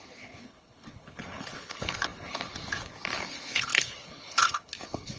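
Rustling and crackling handling noise from a handheld phone being moved about, with fabric or fingers rubbing near the microphone and irregular sharp clicks, the loudest click about four and a half seconds in.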